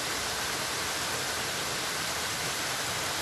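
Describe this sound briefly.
Steady rushing of flowing water, an even unbroken hiss.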